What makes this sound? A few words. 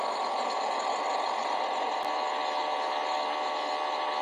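pressure washer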